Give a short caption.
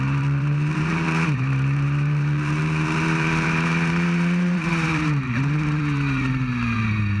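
190cc pit bike's single-cylinder four-stroke engine at racing revs, heard close up from on board.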